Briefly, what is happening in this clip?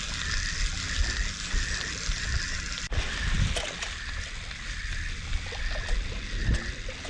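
Water sloshing and lapping around a small fishing boat.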